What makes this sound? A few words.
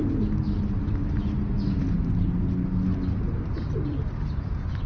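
pigeon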